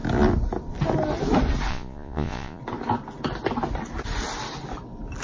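Cardboard packaging being handled: a gift box opened and its inner box slid out, with scattered rustles and scrapes.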